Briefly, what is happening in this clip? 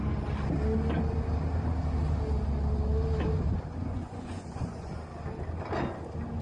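Excavator's diesel engine running steadily with a wavering higher tone over it and several sharp clanks.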